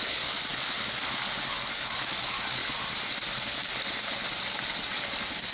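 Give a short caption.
Golgappa puris sizzling as they deep-fry in hot oil in a metal kadhai: a steady hiss. Two or three sharp knocks stand out.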